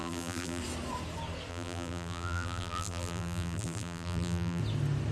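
Scissors snipping radish leaves, a few sharp clicks, over a low engine hum that grows louder about four seconds in. Faint bird calls come and go.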